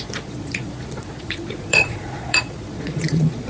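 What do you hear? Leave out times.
Close-miked chewing of soft, wet food (pork sinigang vegetables).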